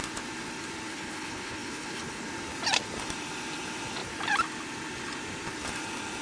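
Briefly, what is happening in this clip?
Open-end wrenches clicking and scraping against the metal fittings of an inline fuel filter as they are tightened.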